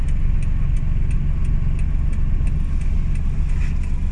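Car engine and road rumble heard from inside the cabin while driving, with faint regular ticking.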